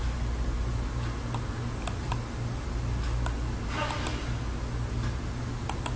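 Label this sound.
computer mouse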